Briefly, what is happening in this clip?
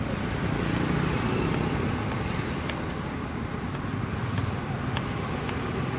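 Steady street traffic noise with vehicles passing, and a few faint clicks of a knife slicing fruit on a wooden cutting board.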